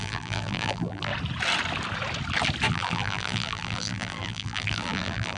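Small outrigger fishing boat's engine running with a steady low rumble, under wind and water noise, with a few brief splashes of the wet net being hauled aboard.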